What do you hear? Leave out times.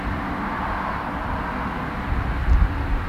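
Kubota BX23S compact tractor's three-cylinder diesel engine idling steadily.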